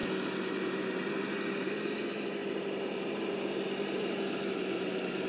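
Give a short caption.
RC scale 8x8 truck's motor and drivetrain running under throttle, a steady pitched hum that glides up and down in pitch as the truck starts, stops and changes speed several times, with tyres crunching over gravel and sand and a few short clicks.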